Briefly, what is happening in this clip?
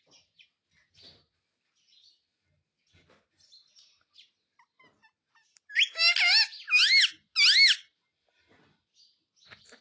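Indian ringneck parakeet calling in loud, high squawks that each rise and fall in pitch.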